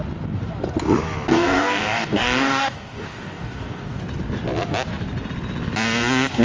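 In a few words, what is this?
motorcycle engine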